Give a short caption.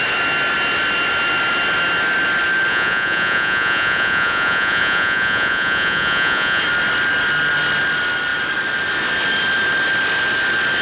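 Boeing B-52 Stratofortress's eight military JT3-family jet engines running at taxi power: a loud, steady jet whine as the bomber rolls past.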